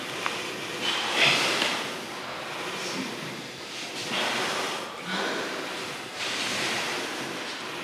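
Slow, audible breaths in and out through cloth face masks, one swell every second or two, as people recover after holding a low leg stance. A small click sounds just after the start.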